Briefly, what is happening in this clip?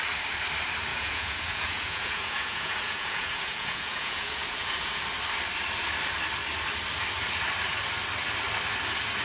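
Train running on the rails: a steady, loud mechanical clatter and rumble that does not let up.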